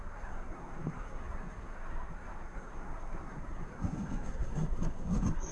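Scraping and rustling on a forest floor of dry pine needles, with a low rumble throughout and a run of knocks and scratches in the last two seconds as a wooden stick works the ground.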